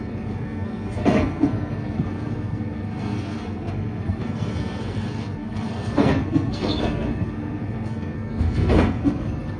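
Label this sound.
factory machinery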